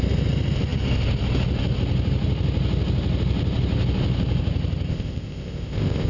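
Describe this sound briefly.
1969 Harley-Davidson XLCH Sportster's magneto-fired V-twin running as the bike is ridden.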